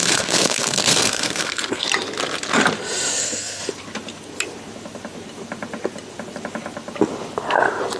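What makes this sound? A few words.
crackers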